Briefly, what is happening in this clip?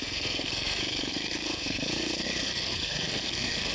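2008 KTM 450 XC-F dirt bike's single-cylinder four-stroke engine running under way on a trail, its revs rising and falling with the throttle.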